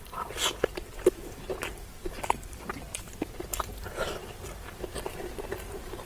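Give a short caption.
Close-miked chewing of a mouthful of crispy fried chicken and rice.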